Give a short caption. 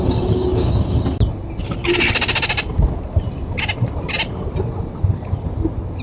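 Birds calling.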